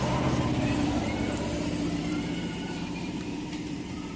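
A motor vehicle's engine running as it passes, swelling about a second in and then slowly fading, over the steady sizzle of banana slices frying in oil in a wok.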